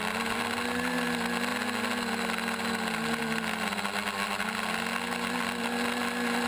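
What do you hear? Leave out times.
Quadcopter's four brushless motors (2836, 950 kV) and propellers whining steadily, heard from the craft's onboard camera. The pitch keeps rising and dipping slightly as the throttle changes in flight.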